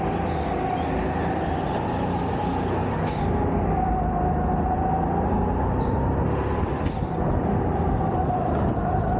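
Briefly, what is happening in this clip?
Go-kart running at speed, heard from onboard: a steady motor whine whose pitch rises and falls through the corners over a rough low rumble, with a few short high-pitched squeaks now and then.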